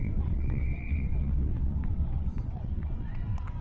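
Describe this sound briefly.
Outdoor football-ground audio dominated by wind rumbling on the microphone.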